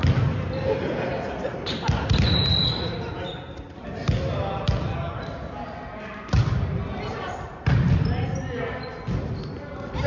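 Volleyball rally in an echoing gymnasium: several sharp slaps of the ball being hit, spaced irregularly across the rally, with players' voices between them.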